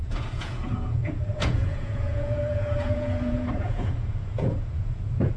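Sony DVP-NC85H five-disc changer's motorised disc tray closing: a click, then a steady motor whine for about two seconds as the tray draws in, followed by clicks from the mechanism and a louder knock near the end.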